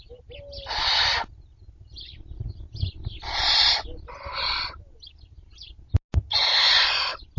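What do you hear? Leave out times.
Barn owls in the nest giving harsh hissing calls.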